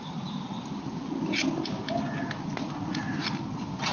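A butter wrapper rustling and a knife cutting pieces off a block of butter over kitchen foil: soft rustling with a few small clicks, and a louder crinkle near the end.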